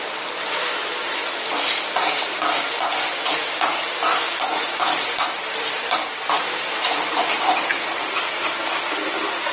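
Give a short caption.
Eggs and chopped onion sizzling in a hot metal pan, with a steel spoon scraping and clicking against the pan as the eggs are stirred and scrambled.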